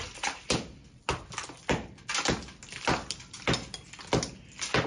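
Hammer striking old plaster on a wall to knock it off, about nine even blows a little under two a second, each a sharp knock.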